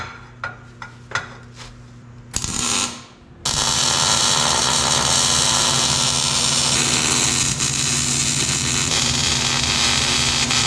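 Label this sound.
grinder and welder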